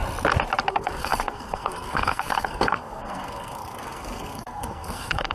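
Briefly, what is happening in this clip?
Plastic GoPro housing rattling and clattering in irregular bursts while a BMX bike rolls over tarmac, with tyre rumble and a couple of heavy low bumps. The rattle is the loose camera case, which the rider calls a horrible noise.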